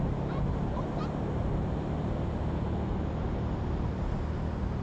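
Ocean surf washing onto a sandy beach, a steady rush of noise, with wind buffeting the microphone.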